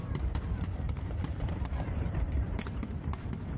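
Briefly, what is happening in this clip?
Fireworks display: many sharp bangs and crackles in quick succession over a continuous low rumble of booms.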